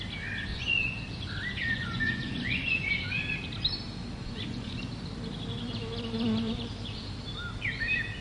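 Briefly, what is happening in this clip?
Small birds chirping and twittering in a garden, many short rising and falling notes in quick scattered runs, with a faint low hum now and then.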